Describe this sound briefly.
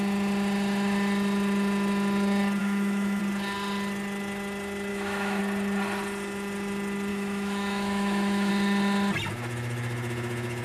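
Desktop CNC router's stepper motors whining steadily as the axes move during an XYZ probing routine.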